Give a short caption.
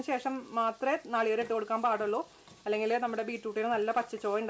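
Shallot, crushed-chilli and curry-leaf mix frying in coconut oil, sizzling as a spatula stirs it around the pan. A woman talks over it with short pauses, and her voice is the loudest sound.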